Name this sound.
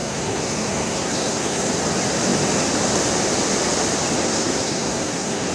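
outdoor ambience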